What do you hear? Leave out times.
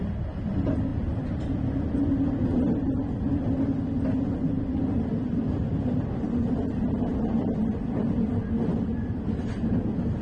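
Electric commuter train running along the line, heard from inside: a steady rumble of wheels on rail with a constant low hum and a few faint clicks.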